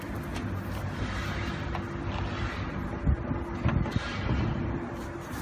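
Steady outdoor background noise with a faint, even hum, and a few soft knocks about three and three and a half seconds in as a power cable and plug are handled.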